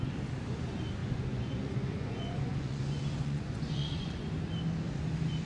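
Steady low motor hum, like traffic or an idling engine, with wind noise on the microphone. Faint short high chirps repeat about once a second.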